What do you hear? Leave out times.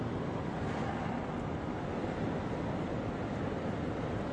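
An automatic car wash's power air dryers blowing over the car, a loud, steady rush of air.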